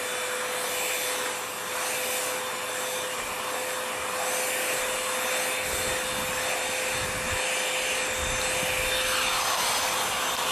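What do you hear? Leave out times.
Vacuum cleaner running.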